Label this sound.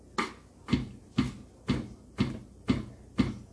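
drum machine metronome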